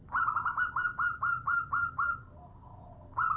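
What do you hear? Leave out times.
Zebra dove calling.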